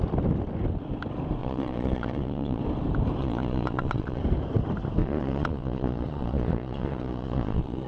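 Wind buffeting the microphone over the steady running of a motorcycle engine and tyre noise while riding along a road, with a few faint clicks.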